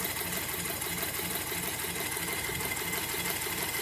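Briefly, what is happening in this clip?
Stuart Turner Swan twin-cylinder model marine steam engine running steadily on compressed air, with a fast, even mechanical rhythm.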